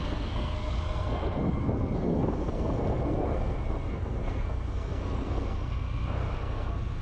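Motorcycle engine running steadily as the bike rides along, a continuous low drone with wind and road noise over it.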